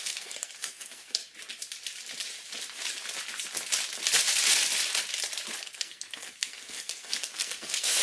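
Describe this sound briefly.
Woven polypropylene sacks rustling and crinkling as they are handled and set down, in irregular bursts of varying loudness.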